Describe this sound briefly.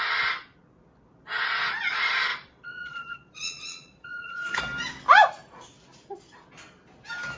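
Heavy Darth Vader-style breathing through a mask.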